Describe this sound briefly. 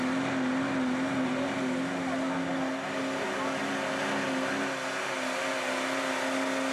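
Duramax diesel engine of a Chevrolet pickup running flat out under heavy load while pulling a truck-pull sled.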